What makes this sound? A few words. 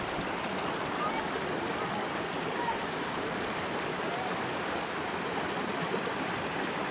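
stream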